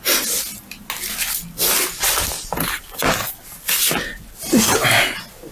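Rustling, shuffling handling noises as a person moves in close and sits down on a leather sofa, with a sharp knock about three seconds in.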